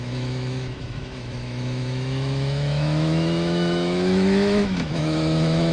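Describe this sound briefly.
Sport motorcycle engine accelerating hard.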